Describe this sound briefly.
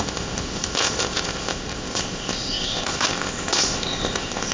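Hands patting and packing wet clay around a foil-wrapped chicken beside a wood campfire, with scattered sharp crackles and clicks.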